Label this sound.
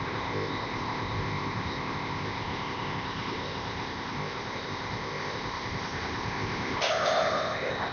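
bus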